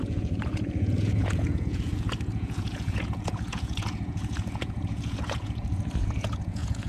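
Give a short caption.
Hands squelching and digging through wet mud, with many short wet clicks and sucking sounds, over a steady low rumble.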